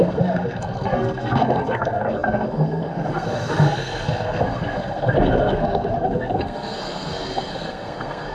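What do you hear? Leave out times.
Scuba diver breathing through a regulator underwater.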